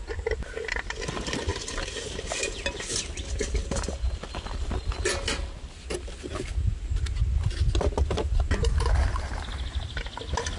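Cherries being handled: poured from a metal bucket into a wooden crate and sorted by hand, giving scattered clicks, taps and rustles, with a low rumble underneath that swells about two thirds of the way in.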